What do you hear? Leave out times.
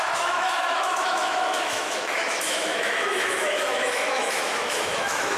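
Futsal game sound in a large sports hall: players' shouts and calls, reverberant and not clear enough to make out, with the ball being kicked and struck on the court and many short, high-pitched shoe squeaks on the hard floor.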